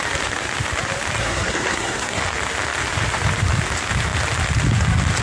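Steady rain falling, an even hiss with scattered ticks of drops. A low rumbling noise on the microphone swells near the end.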